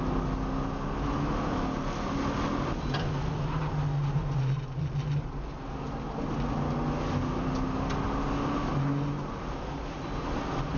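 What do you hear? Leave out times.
V8 race car engine revving hard through the gears on a lap, heard from inside the car. The note repeatedly climbs in pitch under acceleration and breaks off at each gear change or lift for a corner.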